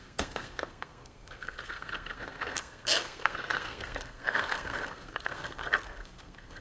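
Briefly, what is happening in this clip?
Handling noise from wiring work inside a plastic food dehydrator base: irregular clicks, taps and rustling as wires and a braided thermocouple lead are moved against the plastic housing.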